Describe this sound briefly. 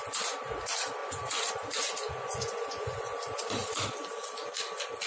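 Panch phoron (Bengali five-spice seeds) crackling in hot mustard oil in a stainless-steel kadai.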